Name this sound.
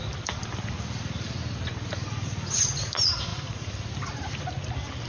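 monkey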